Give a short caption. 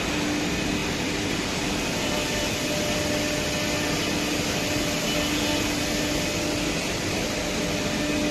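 Steady machine noise of a CNC nesting router and its dust extraction running.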